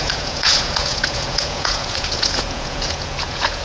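A string of faint, sharp clicks, roughly three a second, over a quiet outdoor background.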